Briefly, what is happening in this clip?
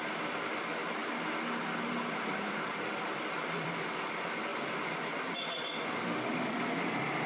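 Metal lathe running with an off-centre steel block spinning in its four-jaw chuck as it is bored, giving a steady dense machining noise.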